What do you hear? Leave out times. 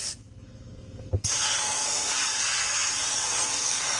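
Dry ice blaster nozzle blasting, a loud steady hiss of compressed air and ice.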